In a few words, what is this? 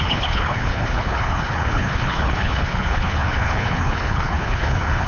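birds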